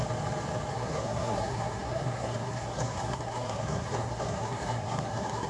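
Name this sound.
oil burner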